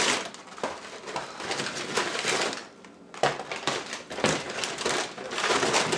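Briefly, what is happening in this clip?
Paper takeout bags rustling and crinkling as they are unpacked, with short knocks as cardboard nugget boxes and plastic sauce cups are set down on a wooden table.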